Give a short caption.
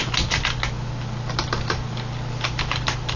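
Typing on a computer keyboard: irregular bursts of quick keystrokes separated by short pauses, over a steady low hum.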